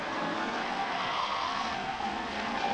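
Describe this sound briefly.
A pack of Hotstox race cars racing round the oval: a steady wash of several engines together, their pitch rising and falling as the drivers lift and accelerate through the bends.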